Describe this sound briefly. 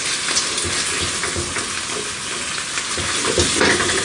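Chicken pieces in sauce sizzling in a hot wok with the flame just turned off, while a slotted spoon scrapes them up and clinks against the pan and plate, with a few sharper knocks.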